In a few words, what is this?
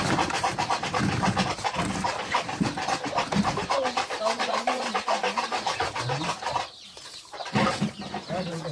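chicken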